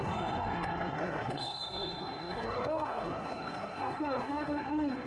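A basketball being dribbled on a hardwood gym floor, repeated bounces under the shouting of players and spectators, with a brief high steady squeal about one and a half seconds in.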